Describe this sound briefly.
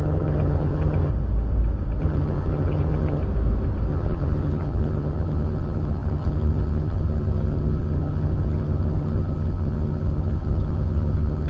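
Semi-truck cab noise at highway speed: a steady low engine and road rumble.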